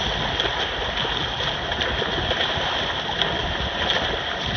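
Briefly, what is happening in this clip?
Steady rushing noise of wind on the microphone and water on open sea, with no clear engine tone.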